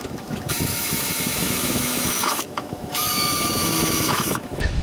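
Cordless drill running in two bursts of about a second and a half each, with a short pause between, drilling into the car's steel firewall.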